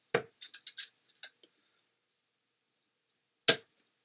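Steel-tip tungsten darts striking a bristle dartboard: a sharp thud about a third of a second in, a few faint ticks over the next second, and a louder thud near the end.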